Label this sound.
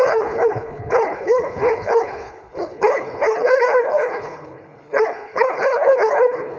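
dog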